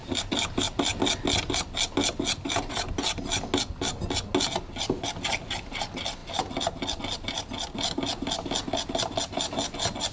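A utensil stirring batter in a glass mixing bowl, scraping against the glass in quick, even strokes, about five a second. The stirring stops about a second before the end.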